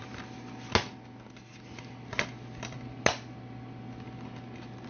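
A plastic DVD case being handled close to the microphone: three sharp clicks, about a second in, midway and a little later, over a steady low hum.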